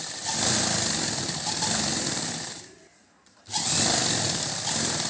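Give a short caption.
Sewing machine running, stitching a seam through fabric.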